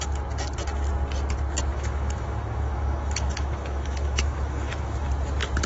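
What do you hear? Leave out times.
Small scattered clicks and ticks of a speaker wire's connector being worked onto the terminal of a Kicker 4-inch speaker, fingers handling its plastic frame, over a steady low rumble.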